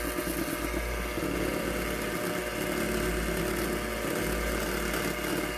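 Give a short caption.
Electric hand mixer (Luxel) running steadily, whipping egg whites into meringue in a bowl.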